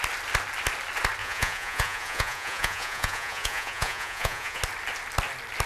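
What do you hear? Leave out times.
Audience applauding steadily, with many loud single claps standing out of the even patter.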